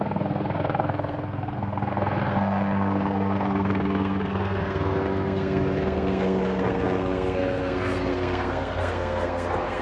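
Helicopter flying over, loud, its rotor beating steadily, the pitch sagging slightly in the second half as it moves on. Those watching take it for an air ambulance.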